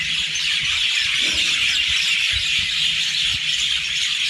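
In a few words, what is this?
insects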